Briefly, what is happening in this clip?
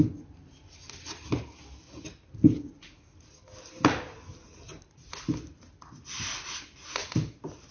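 Long thin wooden rolling pin rolling out kutab dough on a floured wooden board.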